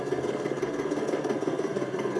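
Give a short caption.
Hydraulic press motor and pump running steadily under load as the press squeezes a metal cylinder in the jaws of a pair of pliers.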